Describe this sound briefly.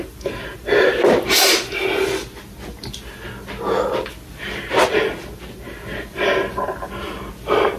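A person breathing hard and sniffing, out of breath between sets of jump rope, with a few louder sharp breaths.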